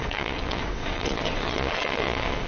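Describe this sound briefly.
Knocks and clatter.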